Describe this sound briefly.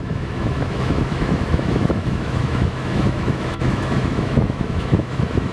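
The UHAC tracked amphibious connector's engine running with a steady low hum as the vehicle moves slowly on its tracks, with wind buffeting the microphone.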